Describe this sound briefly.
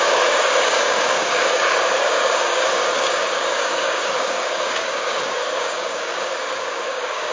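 Case IH Steiger 370HD's turbocharged six-cylinder diesel working under load, together with the noise of an Ecolo-Tiger disk ripper's discs and shanks tearing through corn stalks. The sound fades steadily as the rig pulls away.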